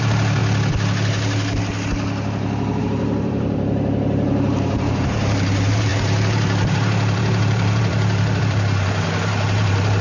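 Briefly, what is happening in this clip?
1986 Buick Grand National's freshly rebuilt turbocharged 3.8 L V6 running on its first start-up, idling steadily.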